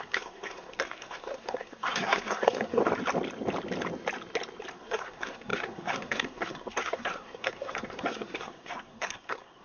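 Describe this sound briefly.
A pointer dog lapping water with its tongue while lying in a water tank.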